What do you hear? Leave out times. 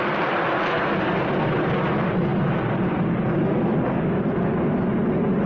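Steady jet noise from a close formation of six Sukhoi Su-35S fighters flying over, their AL-41F1S afterburning turbofans heard together. The sound turns duller as the formation draws away.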